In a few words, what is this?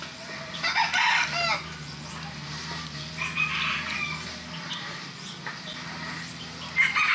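rooster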